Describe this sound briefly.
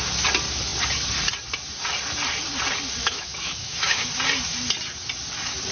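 Kuey teow noodles and bean sprouts sizzling in a hot wok while a wok spatula stirs and tosses them, scraping and clanking against the pan over and over.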